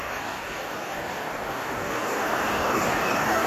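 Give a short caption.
Ocean waves breaking.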